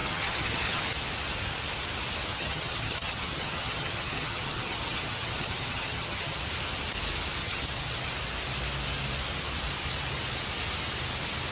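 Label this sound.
rain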